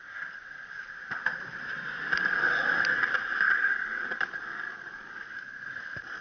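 Skateboard wheels rolling over concrete, a steady rumble that swells to its loudest midway and then eases, with a few sharp clacks as the wheels cross pavement joints.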